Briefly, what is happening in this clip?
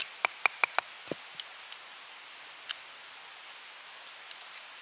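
A knife being batoned down through a block of very hard wood to split off a thin slat.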